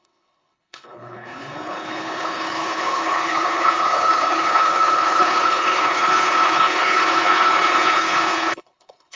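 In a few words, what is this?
power tool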